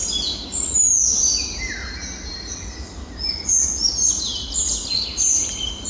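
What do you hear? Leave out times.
Several songbirds singing at once, a continuous chorus of short overlapping whistled and chirping phrases, some sliding downward in pitch.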